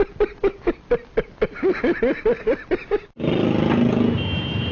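A man's hearty laughter, a rapid run of 'ha-ha-ha' pulses about five or six a second, cutting off abruptly a little over three seconds in. It gives way to street background noise.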